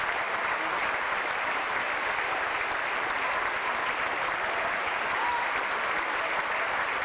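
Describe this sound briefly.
Theatre audience applauding steadily, a dense, even clapping that does not let up.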